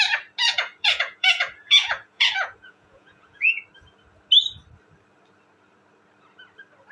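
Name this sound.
parakeet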